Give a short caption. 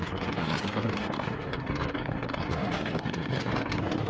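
Steady wind rush buffeting the microphone from a car's open side window at road speed, with the car's road noise under it.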